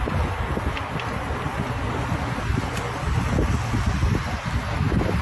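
Wind buffeting the microphone of a camera moving along with a cyclist on a road, a steady rushing noise with a fluttering low rumble.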